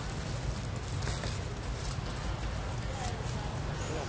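Outdoor background: faint, indistinct voices over a steady low rumble, with scattered light rustling.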